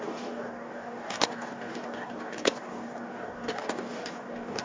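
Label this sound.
trading cards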